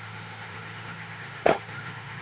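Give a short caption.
Dump truck's diesel engine running steadily at low revs, with one sharp knock.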